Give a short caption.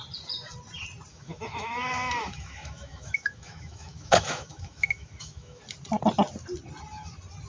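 Goat bleating.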